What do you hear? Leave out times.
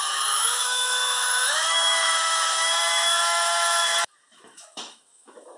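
Cordless drill driving a self-drilling screw into aluminium angle bar.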